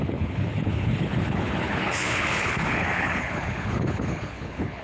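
Storm-force wind buffeting the microphone in irregular gusts with a low rumble. About two seconds in, a hissing rush swells for about a second and then fades.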